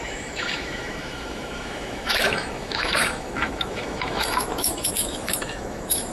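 A small hooked perch splashing and thrashing at the water surface as it is reeled to a packraft on a spinning rod: a burst of splashing about two and a half seconds in, then a quick run of short flicks and drips as it is swung out of the water.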